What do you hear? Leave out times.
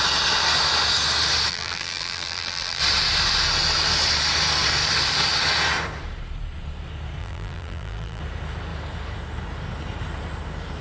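Oxy-fuel cutting torch hissing as its cutting jet burns through 20 mm steel plate.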